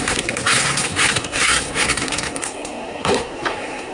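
Two pounds of rinsed rice being poured from a plastic bag into a pot of boiling broth: a dense rush of small clicks and rustling for about two and a half seconds, then it quiets, with a single knock a little after three seconds.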